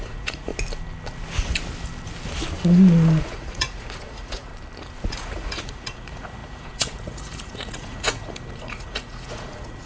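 Close-up mouth sounds of someone biting and chewing fried chicken, with scattered small wet clicks and crunches. A brief hummed voice sound comes about two and a half seconds in.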